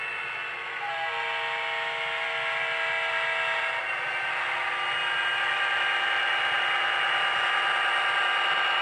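The sound system of a Broadway Limited Paragon4 HO-scale EMD GP20 model diesel locomotive: the recorded engine runs with a steady high whine that grows louder as the model approaches. A horn chord sounds for about three seconds, starting about half a second in.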